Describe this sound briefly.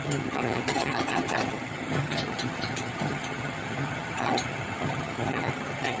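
Hamada 600 small offset press running: a steady mechanical hum with many irregular metallic clicks and clacks from its rollers and moving parts.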